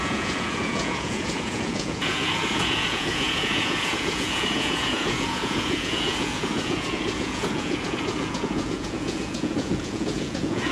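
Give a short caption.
Milking parlour machinery running: a steady mechanical noise with many small clicks.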